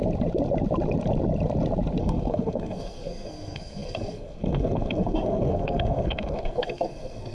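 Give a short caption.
Scuba diver breathing through a regulator underwater: a thin hiss on each inhale through the demand valve.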